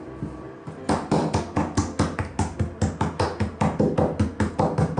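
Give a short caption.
Hands patting and slapping balls of dough flat on a metal-topped table.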